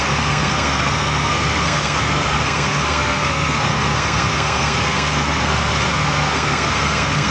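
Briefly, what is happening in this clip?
Motorized pump boat engine running steadily under way, with water rushing along the hull.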